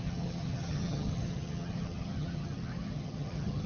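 Distant diesel freight locomotives pulling a cut of covered hopper cars, a steady low rumble. A few faint bird calls come in over it about halfway through.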